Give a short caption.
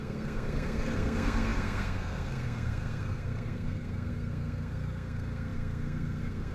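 ATV engine running under way on a dirt trail, its note rising and falling as the throttle is worked.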